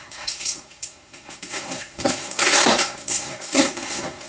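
A taped cardboard box being opened: packing tape slit and ripped and the cardboard flaps pulled apart, a run of short scraping and tearing noises.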